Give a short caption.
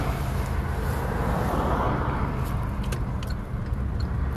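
Inside a car cabin.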